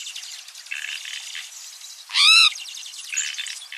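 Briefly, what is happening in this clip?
Songbirds calling and chirping.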